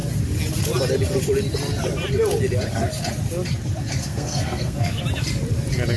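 Indistinct chatter of several nearby voices, with no clear words, over a steady low rumble.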